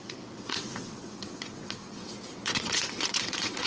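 Instant yeast being poured from its sachet into a glass tumbler: a few light ticks at first, then a dense crackle of clicks for the last second or so as the packet is emptied.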